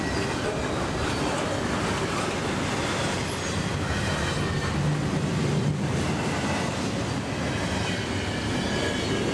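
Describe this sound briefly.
Double-stack container well cars of a long freight train rolling past at speed: a steady rumble of steel wheels on rail with wheel clatter, and faint wheel squeal coming and going high above it.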